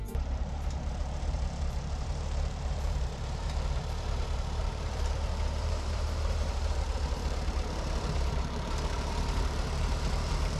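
Case 310 crawler dozer's engine running steadily with a low drone while the dozer crawls and turns on its tracks across dirt.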